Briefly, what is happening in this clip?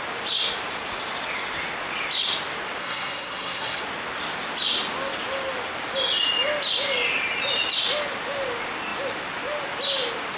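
Garden birdsong.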